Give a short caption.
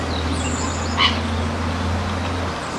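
Small birds chirping: scattered short high calls and chirps with a few sharp clicks.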